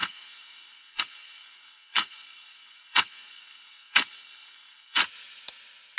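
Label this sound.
clock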